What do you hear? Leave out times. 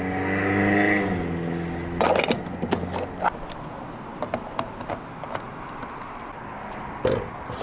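Car sounds in cut-together clips.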